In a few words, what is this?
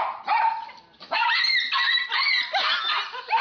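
dog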